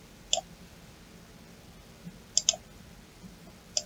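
Computer mouse clicks against near silence: a single click about half a second in, a quick double click a little past halfway, and another click at the end.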